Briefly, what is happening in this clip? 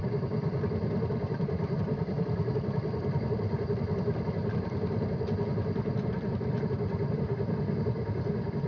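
Battery-powered ride-on miniature steam locomotive running along the track: a steady rumble of wheels on the rails with the electric drive's whine on top.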